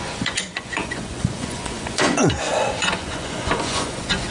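Wrenches clinking and knocking against steel hydraulic fittings and a valve as they are turned and repositioned, a scattering of sharp metal clicks with one louder knock about two seconds in.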